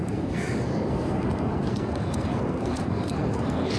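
Steady rumble of ocean surf and wind on the beach, with a few sharp clicks from the phone being handled.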